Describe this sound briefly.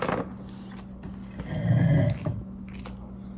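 Eating a fish sandwich.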